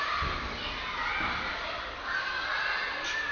paris, rue des vertus, elementary school
a small, old school on midday while a break. kids enjoy their free time on the school's playground
international cityscapes - sociale ambiences and topographic field recordings